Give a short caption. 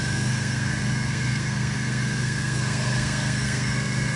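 Steady engine-like hum of construction machinery running on a screeding job.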